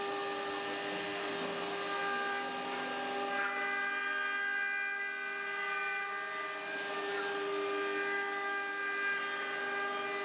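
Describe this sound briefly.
Multi-spindle 4-axis CNC wood router running, its row of eight spindles giving a steady many-toned whine as the cutters carve wooden pieces turning on the rotary axis.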